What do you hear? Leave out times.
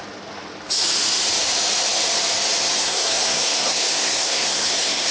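Gravity-feed spray gun hissing steadily with compressed air as it sprays polyester primer.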